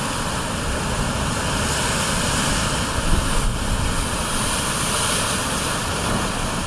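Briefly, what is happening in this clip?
Ocean surf washing in steadily, with wind gusting against the microphone several times.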